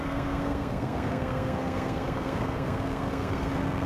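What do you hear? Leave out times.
Motorcycle engine pulling at highway speed, its pitch climbing slowly and shifting at a few gear changes, under a heavy rush of wind and wet-road noise.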